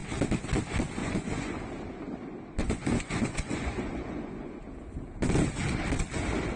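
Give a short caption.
Aerial firework shells bursting in a display.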